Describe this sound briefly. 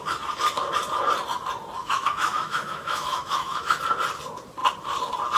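Manual toothbrush scrubbing teeth in rapid back-and-forth strokes, with a few short pauses.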